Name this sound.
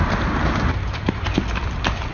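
footsteps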